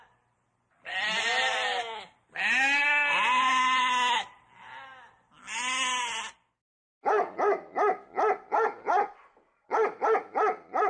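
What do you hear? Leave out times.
Sheep bleating over and over, the calls coming in groups of two to four and sometimes overlapping.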